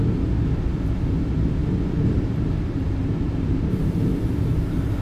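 A steady low rumbling drone, even throughout, with no distinct events.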